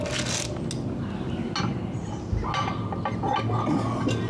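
Steel Lodge Dutch oven lid lifter and lid stand being picked up and handled: a handful of sharp metal clinks and clanks as it knocks against the insulated cookie sheet and other metal, the loudest a little past the middle.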